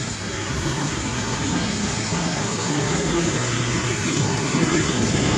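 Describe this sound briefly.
Steady outdoor background noise, slowly getting louder, with no distinct events.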